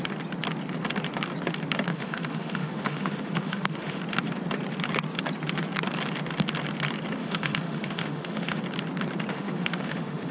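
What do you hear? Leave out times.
Steady rain falling, with a dense run of small ticks from drops striking surfaces close by.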